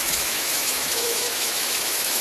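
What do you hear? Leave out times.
Steady rain falling, an unbroken hiss with scattered drop ticks.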